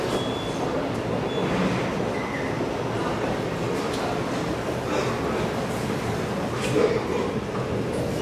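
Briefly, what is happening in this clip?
ITK passenger elevator car travelling, a steady low rumble of the running car.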